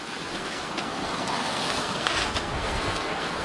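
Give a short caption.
Surf washing over the shallows with a steady rushing hiss, and wind buffeting the microphone.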